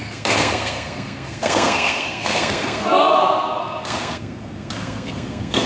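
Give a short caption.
Badminton doubles rally: irregular sharp smacks of rackets striking the shuttlecock and thuds of players' footwork on the court, with players calling out between shots.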